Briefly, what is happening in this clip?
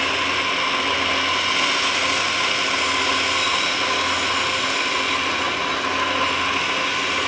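Steel file rasping in strokes across a small Damascus steel piece held in a vise.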